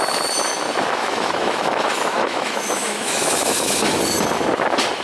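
Passenger train coaches rolling slowly around a sharp curve: a steady wheel-on-rail rumble with clatter over the rail joints. High-pitched wheel squeal sounds at the start and again about three seconds in, from wheels grinding against the rails on the tight curve.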